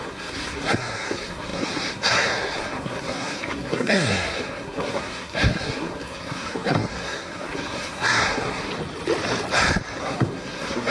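Kayak paddle strokes: the blades of a double-bladed paddle dipping and pulling through lake water in a steady rhythm about every second and a half, each stroke a splashing wash.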